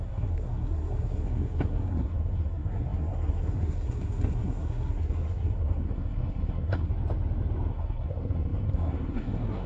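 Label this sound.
diesel train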